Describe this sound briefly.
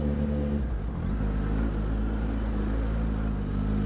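Kawasaki Z900's inline-four engine with an aftermarket exhaust, ridden at low speed and heard from the rider's seat.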